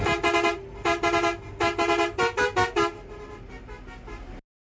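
Bus horn sounded in a rapid string of short toots in two alternating pitches, about a dozen blasts in quick groups. The sound then cuts off suddenly.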